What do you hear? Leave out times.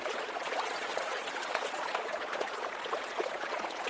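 Steady trickling and bubbling of water in a small glass-bowl reef aquarium, with a fine crackle of popping bubbles.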